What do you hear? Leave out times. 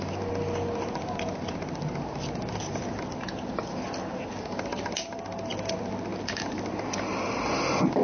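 Scattered sharp clicks and light scraping of small parts and tools being handled as a GLO Hyper X2 heated tobacco device is taken apart.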